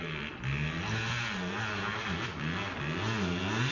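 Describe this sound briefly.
Two-stroke KTM EXC dirt bike engine being ridden, its pitch rising and falling again and again as the throttle is worked.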